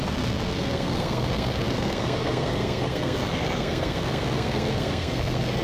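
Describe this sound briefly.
Ducati ST4S's 996 cc V-twin engine running at steady road-cruising revs, recorded on the moving bike with loud wind rush over the microphone.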